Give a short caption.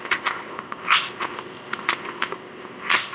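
Sharp mechanical clicks from a Tokyo Marui spring-powered airsoft CZ75 being handled and its controls worked by hand.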